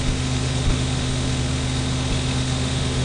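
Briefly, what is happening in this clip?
Steady low hum with even hiss underneath, the background noise of an old recording, broken by a few faint clicks.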